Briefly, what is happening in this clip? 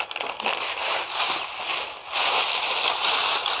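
Thin plastic bag crinkling in bursts as it is handled and set down on a tray.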